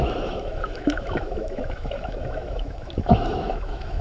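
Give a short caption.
Muffled water sloshing heard from underwater through a GoPro's sealed housing.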